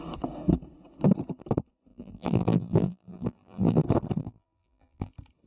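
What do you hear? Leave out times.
Muffled low rumbling and knocking picked up by an underwater camera beneath the ice, coming in three short bursts after the opening rumble.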